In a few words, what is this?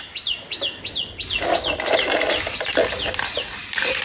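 spray can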